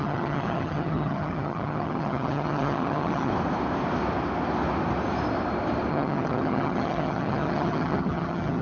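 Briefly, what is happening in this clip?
Class 66 diesel-electric locomotive hauling a freight train, its two-stroke V12 diesel engine running under a steady loud rumble of engine and wheels.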